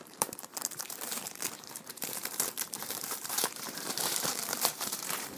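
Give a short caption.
Plastic shrink wrap on a DVD case being torn open and pulled off, crinkling and crackling.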